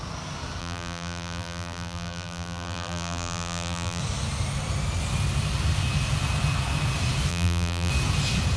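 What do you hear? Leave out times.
Batik Air Airbus A320's jet engines at takeoff thrust on the takeoff roll.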